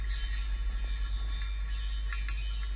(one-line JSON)
{"title": "in the Forest Garden - rain collection tanks", "date": "2022-02-12 17:44:00", "description": "2 x 1500litre rain water harvesting tanks, one hydrophone in each, house sparrows, vehicles drive past on the lane.\nStereo pair Jez Riley French hydrophones + SoundDevicesMixPre3", "latitude": "52.29", "longitude": "1.16", "altitude": "55", "timezone": "Europe/London"}